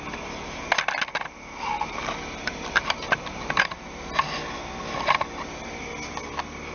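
Carrier Comfort heat pump outdoor units running with a steady low hum, overlaid by irregular sharp clicks and crunches.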